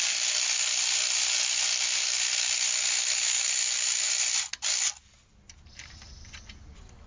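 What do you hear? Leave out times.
ACDelco cordless electric ratchet running in two long spells, loosening the bolts of a Ford 8.8 rear axle backing plate. Between them is a quieter stretch of scattered light metal clicks and taps.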